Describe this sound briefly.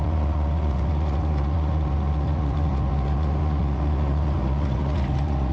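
Engine and road noise inside the cab of an old vehicle driving along, a loud steady sound with a strong low hum.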